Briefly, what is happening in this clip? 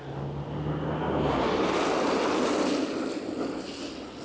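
A road vehicle passing close by on the street.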